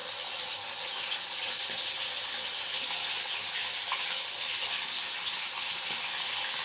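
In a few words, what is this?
frying fish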